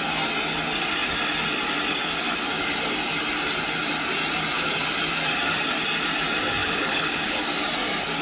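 Austerity 0-6-0 saddle-tank steam locomotive standing and hissing steadily as steam escapes.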